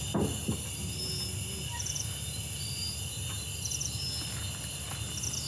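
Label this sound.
cricket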